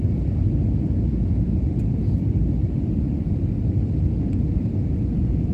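Steady low rumble of engine and airflow noise inside the passenger cabin of an Airbus A320-family jet airliner descending on approach to land, with a faint steady hum under it.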